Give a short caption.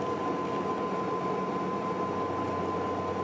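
Cabin drone of a Saab 340B's two General Electric CT7 turboprop engines and propellers in flight, heard from inside the cabin: a steady high whine on one note over a low hum, unchanging throughout.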